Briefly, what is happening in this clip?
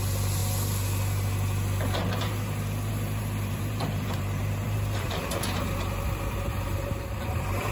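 JCB 3DX backhoe loader's diesel engine running steadily as the backhoe bucket works gravel, with short clattering knocks of stone and bucket at intervals.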